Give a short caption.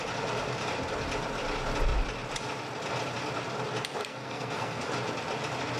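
Logan 11 x 36 metal lathe running, its gear train and belt drive whirring and clattering steadily.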